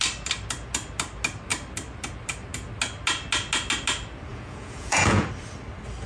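Ratchet wrench clicking steadily, about four clicks a second for some four seconds, then a single loud knock about four and a half seconds in.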